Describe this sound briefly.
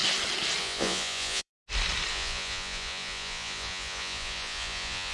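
Diced lamb sizzling steadily in hot oil in a non-stick camping frying pan.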